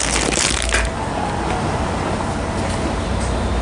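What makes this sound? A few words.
plastic wrapper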